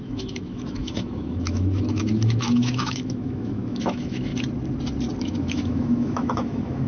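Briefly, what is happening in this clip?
Cellophane wrappers on sticks of modelling clay crinkling and crackling as the sticks are handled and unwrapped, with scattered light taps of plastic on a wooden table.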